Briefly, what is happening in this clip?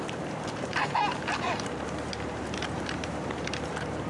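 Steady hum of outdoor city background noise.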